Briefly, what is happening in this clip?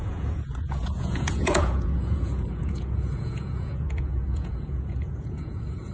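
Hands fitting replacement seat runner strips onto a rowing machine's metal seat rail.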